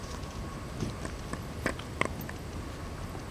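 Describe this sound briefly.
West Highland White Terrier puppies play-biting and scuffling: scattered small clicks and snaps of mouthing teeth and scrabbling paws.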